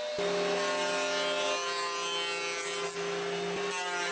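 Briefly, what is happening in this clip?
Benchtop thickness planer running as boards feed through, planing off old finish.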